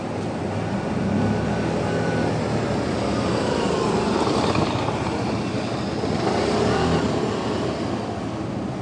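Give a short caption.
Low engine hum over a steady wash of outdoor noise as a large motor yacht manoeuvres slowly in harbour.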